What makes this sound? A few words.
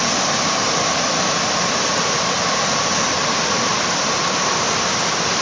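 cicada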